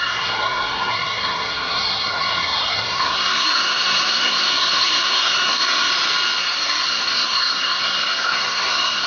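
Steady whine of jet turbines: a hiss with several high, steady tones, turning brighter and a little louder about two and a half seconds in.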